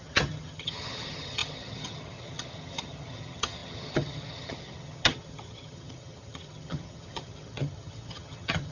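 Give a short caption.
2018 Panini Classics football cards being flipped and slid through the hands: faint, irregular clicks and taps of card stock.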